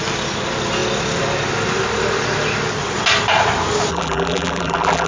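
Two sharp knocks in quick succession about three seconds in, as the base of a mobile X-ray stand is handled during assembly, over a steady buzzing hum.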